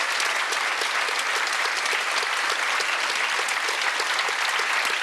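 Studio audience applauding: many hands clapping together at a steady level.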